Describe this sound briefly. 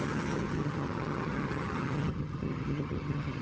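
Jet engines of a twin-engine airliner running steadily as it lands and rolls out.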